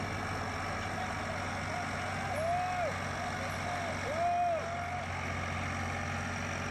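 Tractor diesel engine running steadily under the load of a heavily laden trailer. Twice a short tone glides up and back down over the engine.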